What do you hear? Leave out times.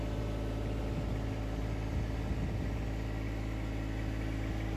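John Deere 1026R compact tractor's three-cylinder diesel engine idling steadily.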